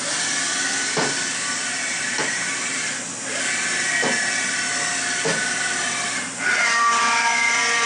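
Haas VF-6 vertical machining center's spindle running at speed with a steady whine, with a few sharp ticks here and there. About two-thirds in, the whine grows louder and fuller.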